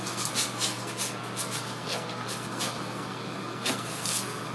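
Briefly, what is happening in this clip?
Cat scratching and digging in a plastic litter box, a run of short rattling scrapes of loose litter over a steady low hum.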